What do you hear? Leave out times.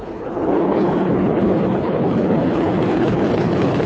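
Ariane 5 launch vehicle's two solid rocket boosters and cryogenic main engine at liftoff.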